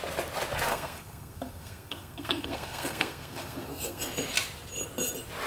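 Scattered light metallic clinks and handling noises, from steel crucible tongs and gear being handled around a tabletop electric melting furnace.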